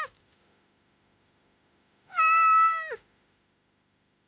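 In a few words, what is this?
cat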